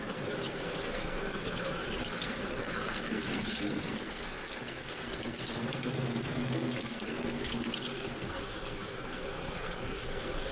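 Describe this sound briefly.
Tap water running steadily from a faucet and splashing over a waterproof winter glove held under the stream in a stainless steel sink.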